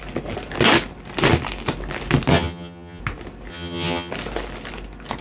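Packing paper being crumpled and rustled as it is handled in a box, in irregular bursts, the loudest about a second in.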